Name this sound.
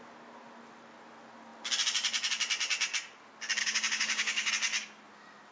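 magpie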